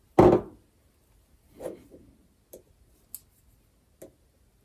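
Handling sounds of a camera battery pack being tested with multimeter probes: one loud knock about half a second in, a softer knock near two seconds, then three light clicks as the probes touch its contacts.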